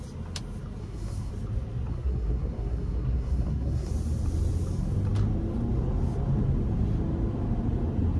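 Cabin noise of a 2023 Audi Q5's 2.0-litre turbocharged four-cylinder as the SUV accelerates from a standstill: a low engine and road rumble that grows steadily louder as speed builds.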